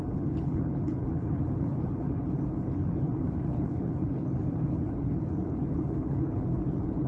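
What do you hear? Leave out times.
Steady cabin noise of a Boeing 737 MAX 8 in flight, heard from a window seat over the wing: its CFM LEAP-1B turbofan engines and the airflow past the fuselage make an even, low drone that does not change.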